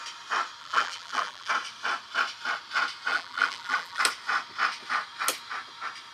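Sound-fitted model steam locomotive's speaker chuffing in a steady beat that quickens to about three or four chuffs a second, then eases slightly. Two sharp clicks cut through in the second half.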